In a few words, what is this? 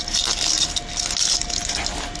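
foliage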